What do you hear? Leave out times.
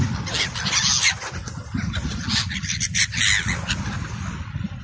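A flock of gulls calling.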